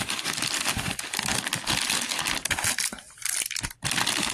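Crinkling and rustling of shiny plastic candy wrappers as fun-size candy packets are handled and pulled out of a large plastic candy bag, dipping briefly a little after three seconds.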